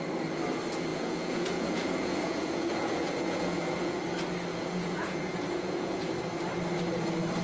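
Steady loud drone with a constant high whine from a parked Airbus A320's running auxiliary power unit, heard from the apron beside the aircraft.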